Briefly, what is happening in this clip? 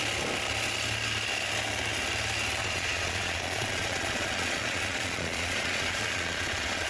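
BMW 328i's straight-six engine running steadily.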